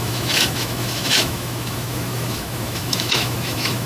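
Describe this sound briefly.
Paper being folded and creased by hand on a wooden tabletop: scattered soft rustles and crinkles.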